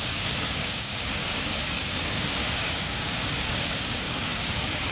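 Large structure fire burning: a loud, steady rushing hiss over an uneven low rumble.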